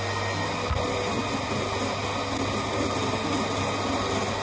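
Electric stand mixer running steadily at medium speed, its whisk beating eggs in a stainless-steel bowl, with a steady motor hum. A single sharp knock about a second in.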